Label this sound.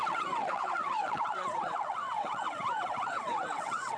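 siren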